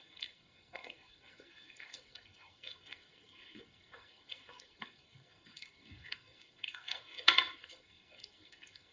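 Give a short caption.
Close-miked chewing of a mouthful of spiced spiral pasta: soft, wet mouth clicks and smacks, along with fingers working through the pasta on the plate.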